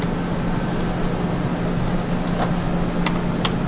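A few computer keyboard keystrokes, mostly in the second half, over a steady mechanical hum and hiss.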